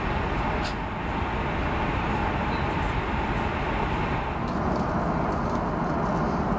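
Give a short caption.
Steady cabin noise of an Airbus A330-300 in cruise flight: engine and airflow noise with a steady hum.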